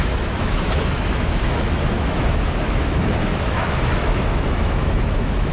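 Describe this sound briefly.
Derecho storm winds buffeting the microphone with driving rain.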